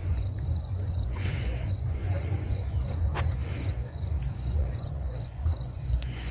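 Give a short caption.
Cricket chirping in an even, unbroken string of short chirps, with a steady low rumble underneath.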